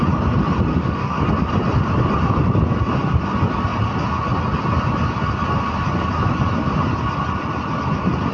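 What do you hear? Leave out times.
Steady engine and road noise heard from on board a moving vehicle, with a constant high whine running through it.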